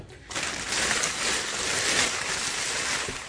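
Unboxing packaging being handled: a continuous crinkling rustle that starts about half a second in.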